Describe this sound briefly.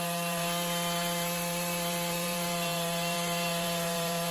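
Husqvarna 395XP two-stroke chainsaw on an Alaskan mill ripping a fir log lengthwise.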